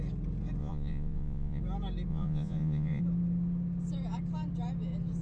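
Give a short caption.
Lamborghini engine droning steadily, heard from inside the cabin while driving.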